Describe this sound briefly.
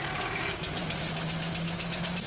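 Engine of a veteran Cadillac running as it drives along, heard from on board.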